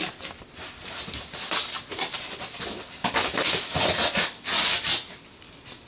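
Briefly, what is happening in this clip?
A corgi tearing and shaking an empty cardboard cereal box.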